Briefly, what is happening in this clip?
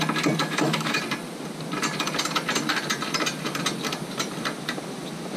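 Cargo ratchet strap being cranked tight, its ratchet clicking in quick runs.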